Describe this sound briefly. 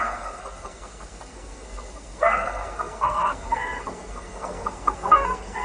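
Domestic chickens calling.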